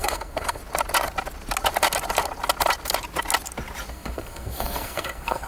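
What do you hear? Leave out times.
Light plastic clicks and rattles from wiring-harness connectors being worked free from the back of a Toyota 4Runner factory head unit, with a small flathead screwdriver pressing their release tabs.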